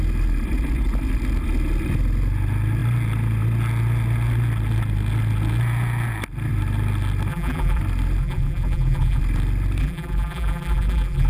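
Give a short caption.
Quad ATV engine running close and loud on a dirt trail.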